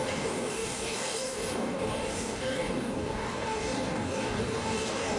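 Union Pacific double-stack intermodal freight train passing close by: a steady, loud rumble and rattle of well-car wheels on the rails, with brief high-pitched tones coming and going over it.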